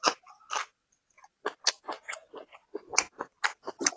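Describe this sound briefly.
Close-miked eating: a crisp fried potato chip bitten and chewed, with a dense run of sharp crunches and chewing sounds and a few louder crunching bites.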